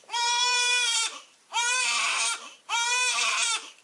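Newborn baby crying hard after a heel-prick blood test: three long wails of about a second each, held at a steady high pitch, with a quick breath between them.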